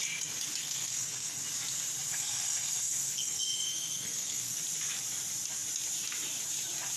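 Water jet spraying onto a soap-covered motorcycle, a steady hiss, over the steady low hum of a running motor.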